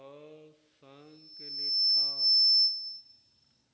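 A man chanting a mantra into a microphone, with a single high-pitched whistle of PA feedback that swells from about a second in, becomes the loudest sound just past the middle with a brief crackle, then dies away.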